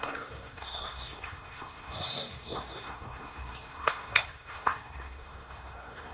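A hand stirring and crumbling a dry, powdery fishing-bait mix in a plastic basin, giving a soft, gritty rustle and hiss. A few sharp clacks come a little past halfway.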